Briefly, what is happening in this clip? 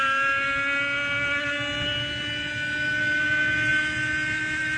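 100cc two-stroke racing kart engine at high revs, accelerating, its pitch climbing slowly and steadily.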